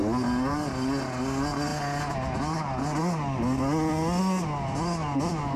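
Kawasaki KX85 two-stroke dirt bike engine being ridden hard, its revs climbing and dropping again and again as the rider works the throttle and gears.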